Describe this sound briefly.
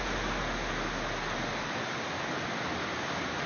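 Lohit River rapids rushing over rocks in a steady, dense wash of white-water noise.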